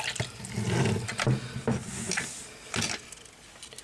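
Hot water poured into a small plastic mini washing machine for beauty blenders, running for about the first two and a half seconds, with a few sharp plastic knocks as it is handled.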